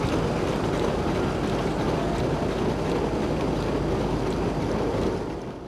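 Scale-model steam traction engine running in steam: a steady, dense running noise with a low rumble, fading away near the end.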